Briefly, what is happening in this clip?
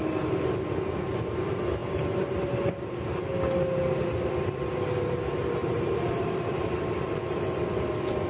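Ride noise inside an R188 subway car: a steady rumble with a constant hum.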